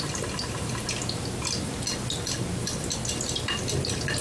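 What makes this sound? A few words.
pet water fountain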